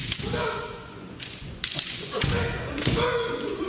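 Kendo exchange: sharp cracks of bamboo shinai striking and feet stamping on a wooden floor, several times, with long drawn-out kiai shouts from the fencers.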